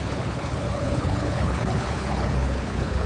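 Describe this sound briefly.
City street ambience: steady low-speed motor traffic on a narrow street, with passers-by talking in the background.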